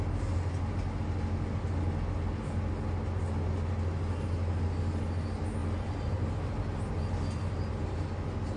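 Otis lift car travelling downward in its shaft: a steady low hum and rumble.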